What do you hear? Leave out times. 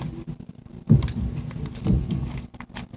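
Sticky homemade fluffy slime (glue, shaving cream and contact solution) being kneaded and stretched between the hands, giving small wet clicks and crackles.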